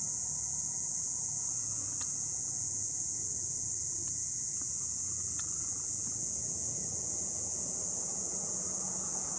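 Night insect chorus: a steady, high, even shrill with no break. Beneath it lies a faint low rumble, and a few light clicks come through it, about two, four, five and nine seconds in.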